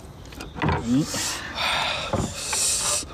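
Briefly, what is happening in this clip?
Eating noises at close range: a few sharp clicks and short hissing mouth sounds, with a brief low hum in between.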